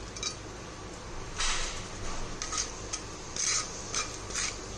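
Wooden spatula scraping and stirring spices in hot oil in a metal kadhai. There is a series of short scrapes, about one every half second, starting about one and a half seconds in.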